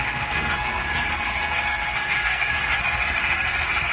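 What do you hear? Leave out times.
Model freight train running along the layout's track.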